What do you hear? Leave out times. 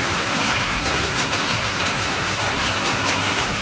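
Steady rain falling: an even hiss with scattered drop ticks and no thunder clap.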